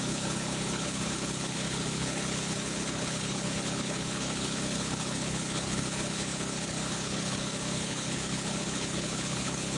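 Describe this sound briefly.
Mist-spraying machine running steadily: a low motor or pump hum under a loud, even hiss of fine spray forced from its nozzle.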